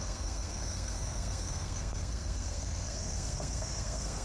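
Insects, crickets or the like, droning steadily on one high pitch, over a faint low hum, with a few faint ticks near the middle.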